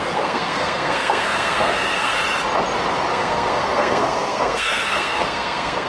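Steady running noise of a train moving along the rails, a constant rumble and rattle of wheels on track.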